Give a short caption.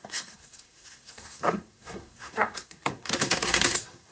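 A deck of cards being shuffled by hand: irregular bursts of papery shuffling and slapping.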